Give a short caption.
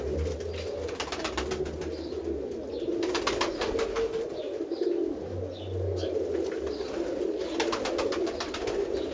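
A flock of domestic roller pigeons cooing steadily and overlapping, with brief clusters of sharp clicks now and then.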